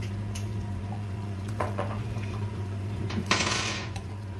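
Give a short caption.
Metal ladle stirring thick congee in a stainless steel pot.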